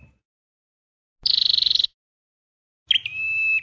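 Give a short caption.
Ashy tailorbird (Orthotomus ruficeps) singing.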